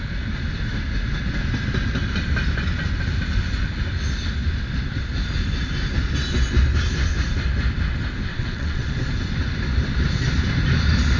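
Wagons of a mixed freight train (gondolas, boxcars, tank cars) rolling past on steel rails: a steady heavy wheel rumble with recurring bursts of rattling clatter as the bogies go by.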